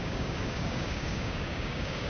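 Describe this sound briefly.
Sea surf: small waves breaking and washing up over a pebble beach in a continuous hiss.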